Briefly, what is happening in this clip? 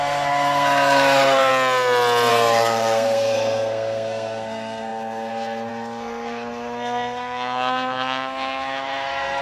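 Radio-controlled aerobatic model airplane's engine and propeller running in flight.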